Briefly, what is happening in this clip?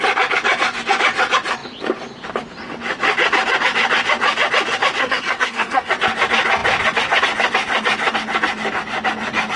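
Fast back-and-forth scraping strokes of a hand tool working a bamboo fishing rod, in long runs broken by a few short pauses.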